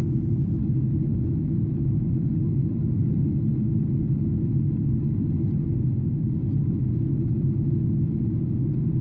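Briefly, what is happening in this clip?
Steady low drone inside the cabin of a Boeing 777-300ER climbing after takeoff: its GE90-115B engines and the airflow over the fuselage, heard through the cabin wall, with most of the sound deep and even.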